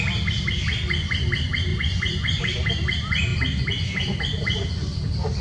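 A bird calling in a rapid, even series of short falling notes, about four a second, stopping about four and a half seconds in.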